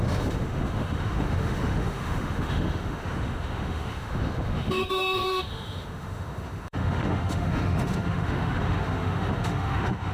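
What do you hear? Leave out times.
Steady low rumble of engine and road noise from inside a moving auto-rickshaw on a city road.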